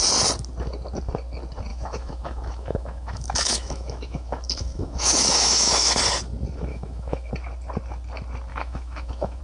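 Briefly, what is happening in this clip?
Close-miked eating: a person crunches and chews pickled radish cubes (chicken-mu).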